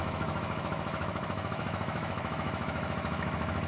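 A fishing boat's engine running with a rapid, even knocking pulse, a few short high ticks near the end.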